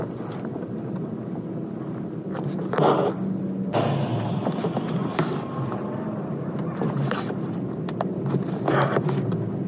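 Hand-embroidery handling sounds: floss being drawn through fabric stretched in a wooden hoop, with soft scratching and scattered sharp taps from fingers and needle on the hoop and cloth, the loudest tap about two and a half seconds in. A faint low hum runs underneath.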